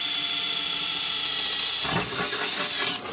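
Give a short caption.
Cordless drills cutting through the steel sheet of a van's front wing.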